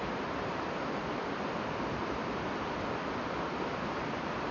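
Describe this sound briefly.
Mountain river water rushing steadily, an even hiss of flowing water without breaks.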